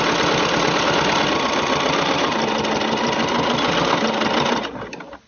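BERNINA 770 sewing machine stitching steadily at speed, then stopping about five seconds in.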